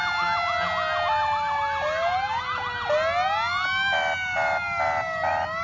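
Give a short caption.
Several fire engine and ambulance sirens sounding together, their wails and yelps rising and falling over one another as the convoy moves slowly along the street.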